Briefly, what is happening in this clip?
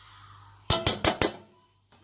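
Serving spoon clinking and tapping against a coated cooking pot as chicken pieces are spooned onto a layer of rice.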